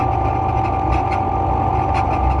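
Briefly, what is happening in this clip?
ATV (quad bike) engine running steadily while riding along a dirt track, its steady drone over a low rumble.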